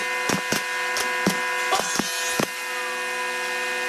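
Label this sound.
nail gun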